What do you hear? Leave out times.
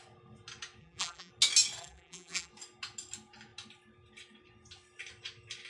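A steady electrical hum.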